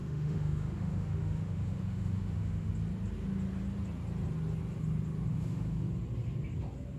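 A steady low hum with a rumble beneath it, like a motor or engine running.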